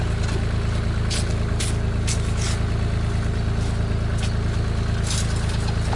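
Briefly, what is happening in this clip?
Compact articulated wheel loader's diesel engine idling steadily.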